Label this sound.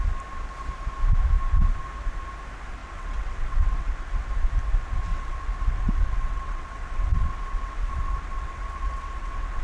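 handling noise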